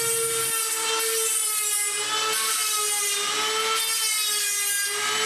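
Handheld rotary tool spinning a small grinding stone against the steel teeth of a large bandsaw blade, sharpening them: a steady high-pitched whine over a grinding hiss, its pitch wavering slightly.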